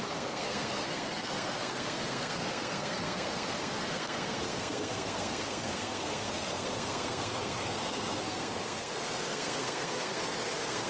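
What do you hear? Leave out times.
Rushing water of a rocky forest stream and small waterfall cascading over stones, a steady, dense rush.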